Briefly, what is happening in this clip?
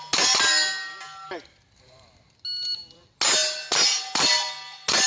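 Pistol-caliber carbine shots in two quick strings of about five, each shot answered by a steel target plate clanging and ringing on the hit.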